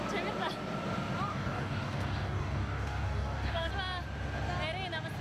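Muffled concert sound from the stage's sound system heard backstage: a loud low rumble that swells in the middle, with a thin high tone rising slowly throughout, under brief chatter and laughter.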